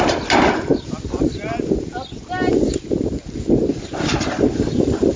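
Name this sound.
wind, tractor engine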